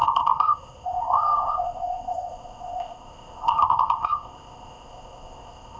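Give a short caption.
Zebra dove (perkutut) singing.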